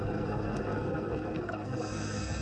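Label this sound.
water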